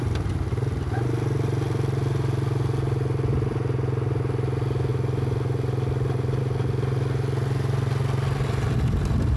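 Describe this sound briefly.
Motorcycle engine running at a steady pitch.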